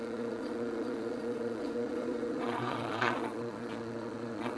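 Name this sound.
drill press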